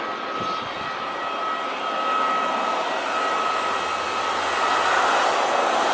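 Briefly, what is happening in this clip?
Bombardier Dash 8 twin turboprop on short final.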